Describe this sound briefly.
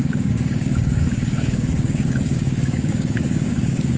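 Open-air ambience: a steady low rumble of wind on the microphone, a continuous high-pitched drone, and scattered faint short chirps.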